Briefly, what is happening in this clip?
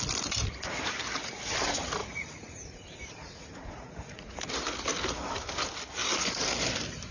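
Footsteps crunching and shifting on loose gravel and rocks, with small stones clattering underfoot.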